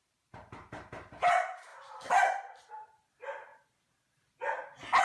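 A Komondor barking about five times at uneven intervals, just after a quick run of short ticks.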